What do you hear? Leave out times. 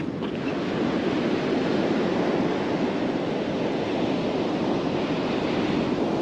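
Surf breaking and washing up on a sandy beach, with wind buffeting the microphone.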